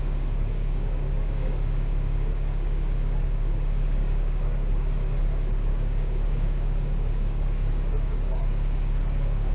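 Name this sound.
bus engine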